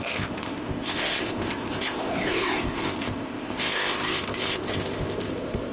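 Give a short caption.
Plastic wrapping being peeled off and crumpled, an irregular run of crackles and crinkles.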